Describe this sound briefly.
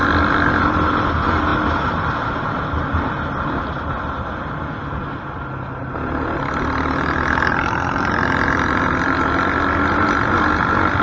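Quad bike (ATV) engine running under throttle while riding a dirt track, its pitch wavering with the revs.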